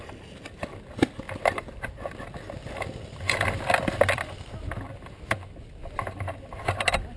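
Irregular knocks, clicks and rattles of an airsoft M249 and its sling as it is carried, with footsteps on the woodland floor, heard through a camera mounted on the gun. Distant voices come in briefly about three and a half seconds in.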